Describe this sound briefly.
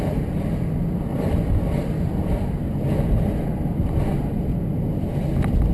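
Steady low rumble of a car driving at road speed, heard from inside the cabin: engine and tyre noise.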